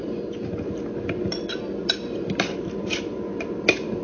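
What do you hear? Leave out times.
Kitchen utensils clinking and knocking against pots and dishes in a string of sharp, irregular taps, over a steady hum.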